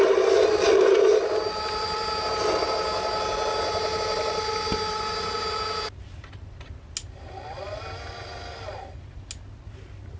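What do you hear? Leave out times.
Small metal lathe turning a steel bar: the spindle runs and the cutting tool scrapes through the metal, with steady whining tones throughout.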